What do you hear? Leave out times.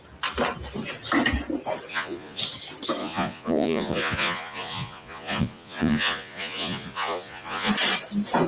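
Metal handcuffs and restraint chains clinking in irregular sharp clicks as they are put on and locked at the wrists, with low murmuring voices and shuffling around them.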